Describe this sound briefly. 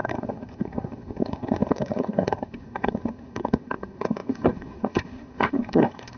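Small clicks, taps and scrapes of a guitar-pedal enclosure being reassembled: a clear acrylic back plate set in place and its screws turned in with a screwdriver. A few sharper knocks stand out.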